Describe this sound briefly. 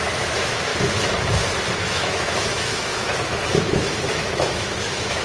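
A small firework spraying sparks with a steady hiss.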